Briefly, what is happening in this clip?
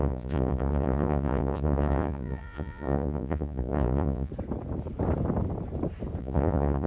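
Wind gusting on the microphone on the open deck of a lake passenger ship under way.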